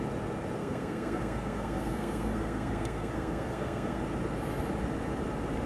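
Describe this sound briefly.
Police patrol car idling: a steady low engine hum.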